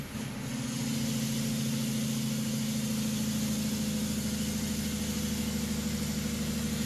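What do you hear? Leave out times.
Heavy truck's diesel engine running under load, heard from inside the cab.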